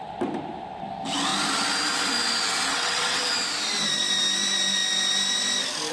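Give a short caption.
Handheld electric drill with a thin twist bit boring holes into white board, the motor whining at full speed.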